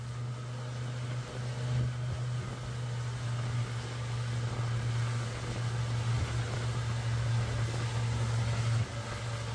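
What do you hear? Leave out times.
Suzuki 150 hp four-stroke outboard motor running steadily at speed, pulling a towed load, with a constant low hum over the rush of churning wake water and wind.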